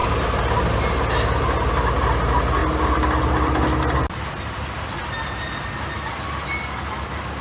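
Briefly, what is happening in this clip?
Heavy diesel earthmoving machinery running.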